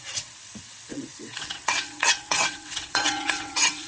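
Spoon stirring onions, dried red chillies and turmeric and chilli powder as they fry in oil in a metal pan, under a steady sizzle. From about two seconds in, a run of sharp clinks and scrapes of the spoon against the pan, some leaving a short ringing tone.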